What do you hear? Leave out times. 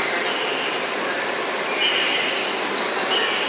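Steady drone of insects, with several short, high bird chirps.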